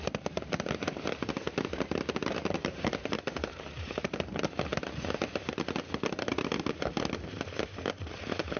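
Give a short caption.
Fireworks display.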